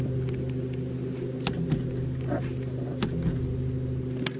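Bass boat's bow-mounted electric trolling motor humming steadily, with a few faint clicks.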